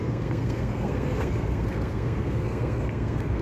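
Steady low rumble of a moving river boat and its wake water, with wind buffeting the microphone.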